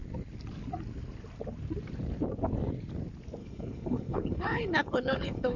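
Wind buffeting the microphone, a low uneven rumble. A person's voice calls out near the end.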